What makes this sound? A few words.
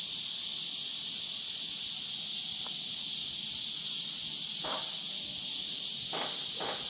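fishing reel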